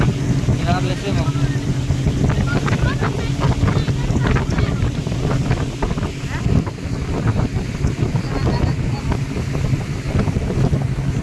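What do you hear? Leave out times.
Passenger speedboat under way: its engine holds a steady low drone over rushing water and wind buffeting the microphone, with people's voices breaking in now and then.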